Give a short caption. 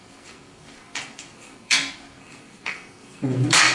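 Hinged metal legs and joints of a folding laptop table being swung and folded: a string of sharp clicks and clacks.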